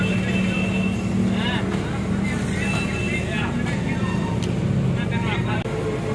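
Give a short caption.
Street background noise: motor vehicle engines running steadily close by, with indistinct voices.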